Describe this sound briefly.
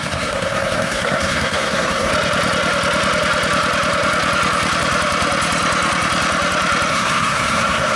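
Single-cylinder diesel engine of a two-wheel hand tractor running steadily under load as its cage wheels churn through a flooded rice paddy.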